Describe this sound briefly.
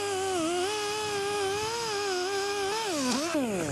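Power tools cleaning trolling-motor parts. A drill press briefly spins the armature shaft against sandpaper.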